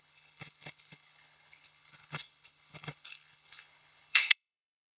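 Light metallic clinks and taps of motorcycle drum brake shoes and their return springs being handled, with a louder clink about four and a half seconds in, over a faint steady low hum. The sound then cuts off suddenly into silence.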